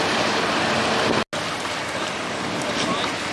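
Wind on the microphone over river ambience, with a faint steady hum from a workboat's engine. The sound cuts out completely for an instant about one and a half seconds in.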